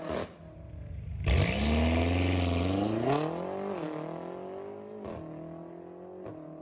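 BMW M8 Competition's twin-turbo V8 launching hard and pulling away, its pitch climbing through several quick upshifts, each marked by a brief drop. It fades as the car drives off. A brief burst of engine sound at the very start is cut off under half a second in.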